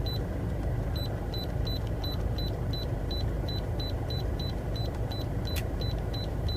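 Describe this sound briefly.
Handheld iCarsoft i980 diagnostic scanner beeping at each key press while its vehicle list is scrolled.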